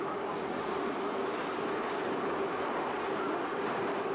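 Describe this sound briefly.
81-717/714 'Nomernoy' metro train running at speed, heard from inside the carriage: a loud, steady rumble of wheels and running gear with a constant hum.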